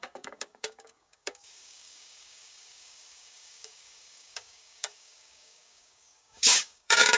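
A Funke Geysir firework burning inside a closed steel ammunition box. A few sharp cracks are followed by a muffled steady hiss with three scattered pops, then near the end a loud bang and a rapid burst of crackling as smoke is forced out of the box.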